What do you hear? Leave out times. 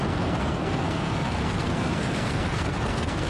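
BMW S1000XR's inline-four engine running hard at speed, under heavy wind and road noise on the microphone.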